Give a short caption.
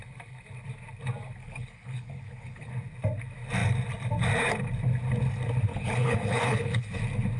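Water rushing and splashing along the hull of a Mercury-class sailboat sailing through small waves, over a steady low rumble.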